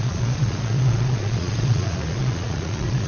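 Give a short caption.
Steady low rumble and hiss of background noise.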